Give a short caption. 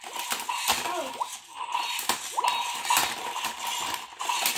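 Silverlit Robo Kombat toy fighting robots punching each other: a rapid, irregular run of plastic clacks and knocks as their swinging arms strike, over a faint steady whine from their motors.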